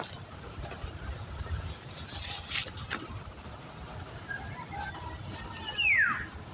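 Steady high-pitched drone of insects in the vegetation, with a single falling whistle about five and a half seconds in.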